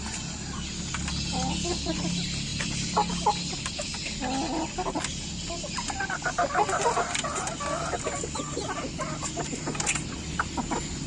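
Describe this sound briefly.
Young chickens clucking in a coop, with scattered short calls and a few sharp taps.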